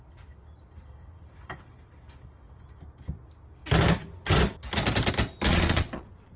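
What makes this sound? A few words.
drill press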